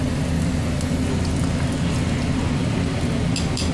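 Sweet potato sticks deep-frying in oil in a stainless steel pan: a steady sizzle of heavy bubbling, the many bubbles a sign the slices are still raw. A few light clicks of tongs near the end.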